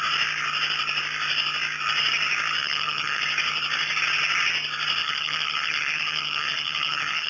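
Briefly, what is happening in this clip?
Dense night chorus of small frogs and crickets calling without a break: a busy, rapidly pulsing frog chorus with steady high cricket trills above it and a steady low drone underneath.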